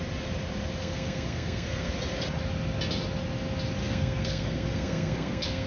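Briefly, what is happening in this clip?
Steady low rumble of background traffic with a constant hum, and a few light clicks scattered through.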